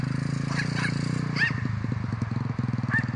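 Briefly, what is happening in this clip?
125cc pit bike engine running as the bike is ridden around, its pitch rising and falling with the throttle.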